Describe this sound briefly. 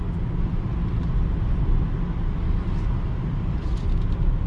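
Steady engine and tyre noise of a car driving along an open road at speed, heard from inside the cabin as a constant low rumble.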